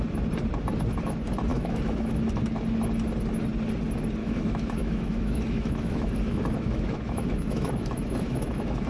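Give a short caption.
A 4x4's engine running at a steady low drone as it drives slowly over a loose gravel track, with tyres crunching on stones and many small rattles and knocks from the vehicle, heard from inside the cab.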